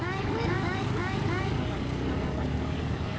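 A small scooter engine running with a low, steady rumble as a Honda Scoopy rides along the road.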